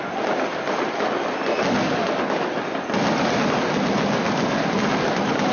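Fireworks display going off in rapid, continuous crackling bangs, growing louder and denser about three seconds in.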